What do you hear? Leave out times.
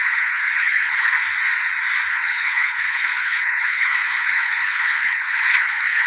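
Many crows cawing at once, merging into a dense, unbroken chorus.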